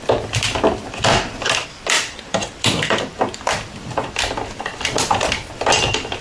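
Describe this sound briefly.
Screwdriver working the last screw out of a metal stand bracket on the back of an all-in-one computer.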